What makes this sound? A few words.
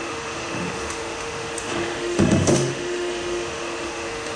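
workshop machinery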